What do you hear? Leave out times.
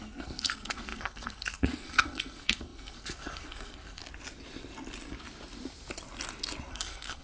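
Close-miked eating: crunching and chewing crispy fried chicken and fries, with frequent short crisp crackles and wet mouth clicks.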